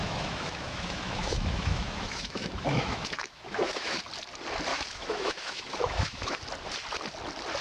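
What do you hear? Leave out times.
A person wading across a shallow, rocky river: water sloshing and splashing around the legs at each step over the steady rush of the current.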